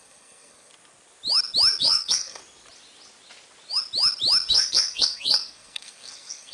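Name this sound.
songbird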